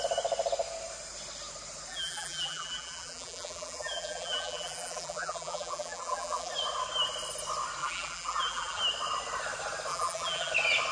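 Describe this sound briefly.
Wildlife ambience.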